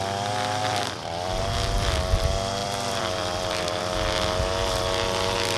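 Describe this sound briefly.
String trimmer engine running while edging a lawn, its pitch rising and falling.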